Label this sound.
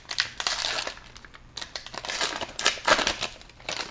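card pack wrapper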